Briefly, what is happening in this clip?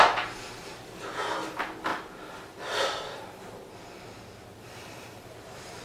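A man breathing hard, with several short, forceful exhales or snorts.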